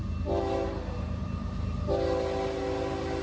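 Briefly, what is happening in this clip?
Container cars of a double-stack freight train rolling past close by with wheel and rail noise.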